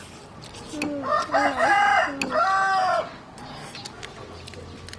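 A rooster crowing once, a held call in several parts lasting about two seconds, starting about a second in. Spoons click now and then against plates.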